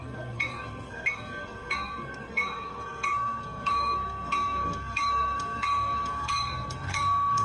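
Railroad grade-crossing bell ringing steadily, about three strikes every two seconds, over the low rumble of an approaching train.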